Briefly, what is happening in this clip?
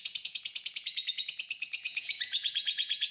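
Lovebird's ngekek.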